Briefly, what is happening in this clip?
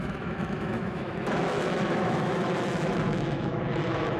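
Jet noise from an F-22 Raptor's two F119 afterburning turbofan engines as it flies overhead at high power.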